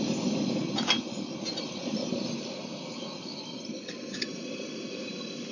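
Gas camp stove burner running under a pot with a steady flame noise that eases lower about two and again three seconds in as the gas is turned down, with a few light metallic clinks from the pot and stove.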